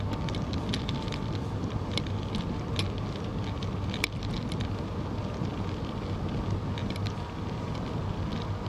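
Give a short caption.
Wind noise on a bicycle-mounted camera while riding on a paved road, with the hum of tyres on asphalt and many scattered small clicks and rattles from bumps in the road surface.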